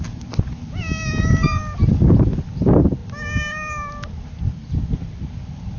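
Stray cat meowing twice, each call lasting about a second at a fairly even pitch, courtship calling between a tomcat and a female. Between the two calls comes a louder muffled rustling thump.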